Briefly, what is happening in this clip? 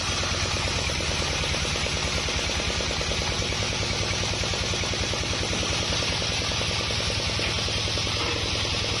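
Band sawmill running steadily while sawing sonokeling rosewood, a machine drone with a fast, even low pulsing and a hiss of cutting noise above it.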